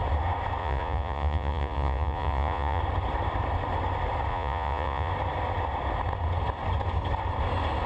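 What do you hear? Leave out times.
Off-road race vehicle's engine running steadily at speed over a dirt track, heard from inside its open, caged cockpit.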